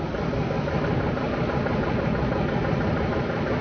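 Steady rumble of a vehicle engine running close by, over busy city street noise.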